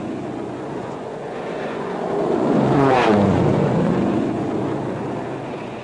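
A propeller aircraft engine passes by. It swells to its loudest about halfway through, its pitch drops as it goes past, and then it fades away.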